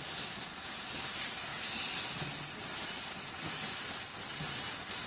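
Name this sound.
stick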